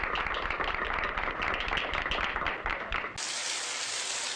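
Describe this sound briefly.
A small audience clapping, with dense, rapid hand claps.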